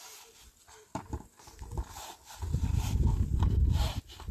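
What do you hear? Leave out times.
Dishes being washed by hand in a plastic basin.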